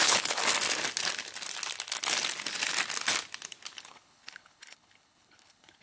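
Clear plastic bags crinkling and rustling as they are handled, with a couple of sharper crackles; the crinkling dies away about three and a half seconds in.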